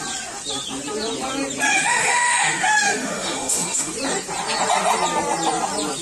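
A rooster crows once, starting about one and a half seconds in and lasting just over a second, with a shorter, softer fowl call a little later.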